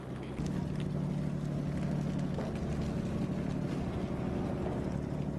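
Engine of a large passenger boat running steadily while under way, a low drone over the rush of water; it gets louder a little under half a second in and then holds steady.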